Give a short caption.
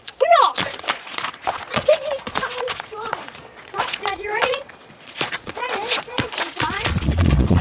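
Footsteps on a rocky dirt trail, a steady run of scuffs and steps, with voices calling between them.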